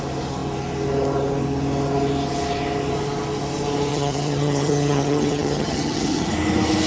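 Piasecki X-49A compound helicopter in flight overhead: a steady drone of several held tones from its turbine engines, rotor and ducted tail propeller, growing louder about a second in as it banks.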